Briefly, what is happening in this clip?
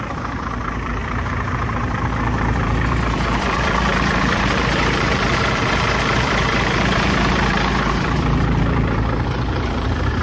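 1998 Ford LT9513 dump truck's 10.5-litre inline-six diesel idling steadily.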